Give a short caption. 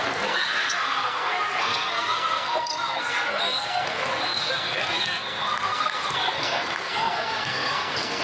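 Busy volleyball tournament hall: constant echoing chatter of many voices, with volleyballs being struck and bouncing on the wooden courts and scattered high squeaks from sneakers on the floor.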